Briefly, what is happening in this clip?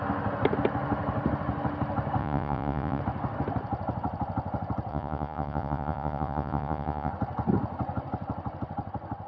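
Motorcycle engine and a cargo truck's engine running at road speed with tyre and road noise.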